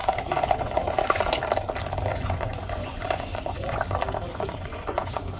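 Thick blended sauce pouring from a blender jar through a fine-mesh strainer into a stainless steel saucepan: faint, with many small wet ticks and plops as the sauce lands.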